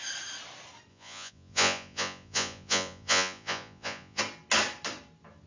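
A wooden spoon beating a metal cookie sheet: about a dozen sharp, ringing strikes at roughly three a second, starting about one and a half seconds in.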